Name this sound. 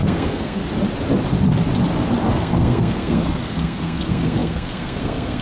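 thunderstorm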